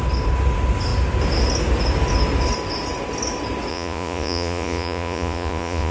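Chirping insect: short high chirps repeated irregularly in little runs, over a low rumble that fades about three seconds in and a faint steady high whine.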